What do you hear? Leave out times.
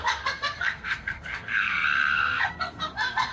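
Laughter in quick pulses.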